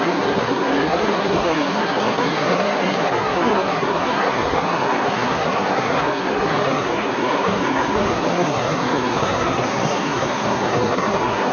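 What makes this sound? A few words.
stream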